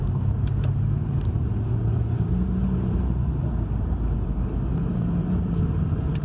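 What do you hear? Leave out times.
Car engine and road noise heard from inside the cabin while driving slowly in city traffic: a steady low rumble with an engine hum that rises and falls a little in pitch.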